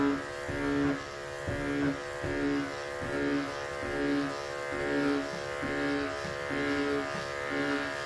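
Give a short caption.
Corded electric clippers running as they shave short-pile faux fur.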